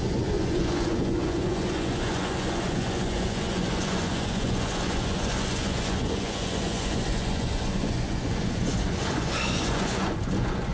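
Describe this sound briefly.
Heavy wind-driven rain and strong storm wind buffeting a moving car, heard from inside the cab as a loud, steady noise.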